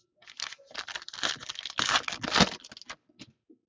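Plastic foil trading-card pack wrapper crinkling and tearing as it is opened by hand, a rustle lasting about two and a half seconds, followed by a few light taps.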